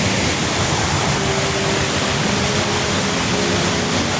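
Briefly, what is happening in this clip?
Large indoor waterfall: the steady rushing roar of falling water, with no let-up.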